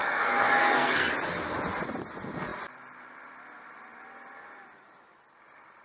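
A Land Rover Defender driving along a gravel road: engine and tyre noise that swells to a peak about half a second in, then cuts off abruptly about two and a half seconds in, leaving only a faint hiss.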